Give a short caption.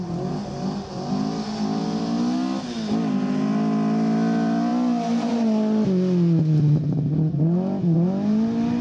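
Rally cars driven flat out on a stage, one after another: engines revving up and dropping back again and again through gear changes and lifts.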